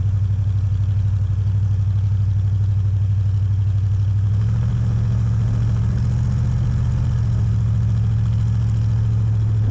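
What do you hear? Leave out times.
Off-road vehicle engine running as it drives up a snow-covered road, a steady low drone whose pitch steps up and down a few times.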